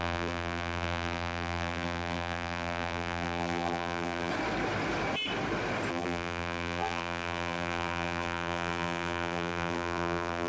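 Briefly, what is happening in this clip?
Diesel engines of a procession of farm tractors running steadily as they drive past one after another over a stony track.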